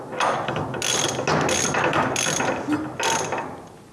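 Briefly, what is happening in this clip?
Ratchet wrench with a deep socket running a steel jam nut down the threaded propeller shaft of a mud motor. The pawl clicks rapidly in several runs with short pauses between strokes.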